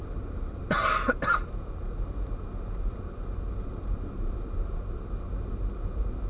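A person coughing twice about half a second in, a longer cough then a short one, over the steady low rumble and hiss of the car driving on the snowy road.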